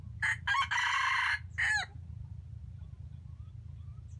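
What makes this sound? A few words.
rooster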